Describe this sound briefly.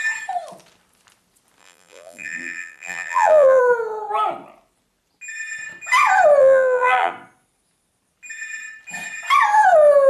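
A small black-and-white terrier howling along with a ringing telephone.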